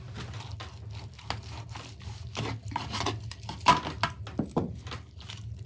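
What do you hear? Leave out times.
Crockery being set out on a cloth-covered table: plates, a platter and a glass bowl set down, with scattered clinks and knocks of dishes.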